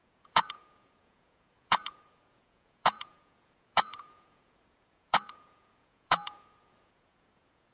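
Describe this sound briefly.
A string of eight shots from a sub-12 ft-lb .25 BSA Scorpion SE pre-charged air rifle, irregularly spaced.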